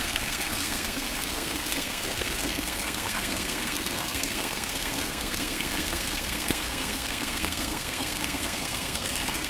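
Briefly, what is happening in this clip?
Fountain water falling and trickling steadily, with a few slightly louder splashes now and then.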